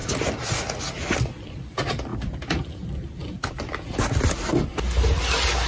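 Handling noises of packing and dressing: fabric rustling, a bag zipper and a keyboard being handled, with scattered small clicks and one sharp knock about three quarters of the way through. A padded jacket is pulled on near the end.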